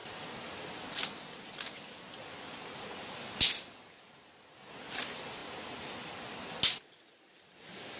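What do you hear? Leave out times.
Dry leaf litter crunching and rustling underfoot and under hands as a person moves through forest undergrowth, with several sharp snaps of dry twigs and sticks breaking.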